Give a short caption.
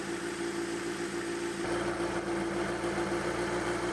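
Kawasaki Z1's air-cooled inline-four idling steadily through a PAMS four-into-one collector exhaust.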